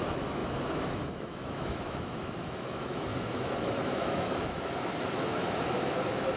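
N700S Kamome Shinkansen pulling away from the platform: a steady rumble and rush of the moving train. From about halfway through, a faint electric whine climbs slowly in pitch as the train gathers speed.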